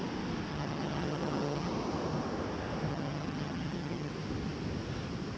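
Steady rushing of a mountain river running through a boulder gorge, an even noise with no breaks, with some low wind buffeting on the microphone.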